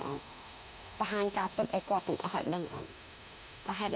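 A person speaking in short phrases over a steady high-pitched hiss.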